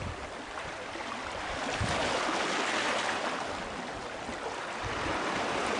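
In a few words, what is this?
sea waves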